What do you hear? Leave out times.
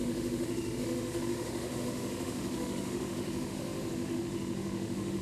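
1987 Honda Hurricane 600's big-bore inline-four engine through a Muzzy full race exhaust, idling steadily.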